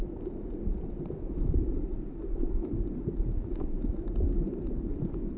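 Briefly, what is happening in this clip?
Underwater ambience picked up by a submerged camera: a steady, muffled rumble of moving water, with faint scattered crackling over it.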